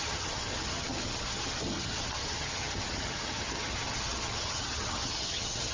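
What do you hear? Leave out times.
Pork chops sizzling in a frying pan as water is poured in from a glass container.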